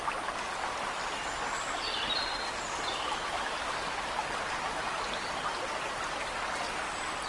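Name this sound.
weir water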